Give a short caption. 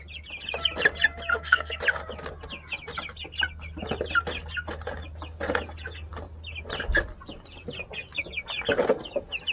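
A flock of 55-day-old Silver Laced Wyandotte chickens peeping and clucking continuously.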